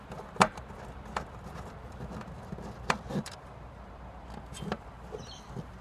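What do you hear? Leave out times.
Hand screwdriver driving the screws of a plastic junction-box cover on the back of a solar panel: irregular sharp clicks and taps of the driver and screws against the cover.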